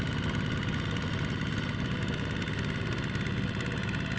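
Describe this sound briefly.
Single-cylinder diesel engine of a two-wheel walking tractor running steadily while it pulls a loaded trailer through a rice field.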